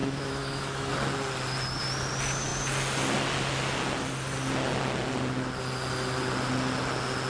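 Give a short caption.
Electric motor (Firepower 10 brushless outrunner) and spinning propeller of a Parkzone Radian RC glider, with wind rushing over the onboard camera's microphone.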